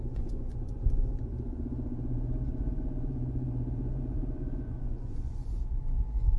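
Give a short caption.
Mercedes C250 (W204) four-cylinder engine droning heavily through the cabin while driving.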